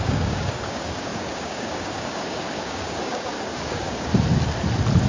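River water rushing steadily, with low gusts of wind buffeting the microphone from about three and a half seconds in.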